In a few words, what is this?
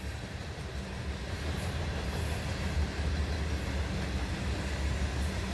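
freight train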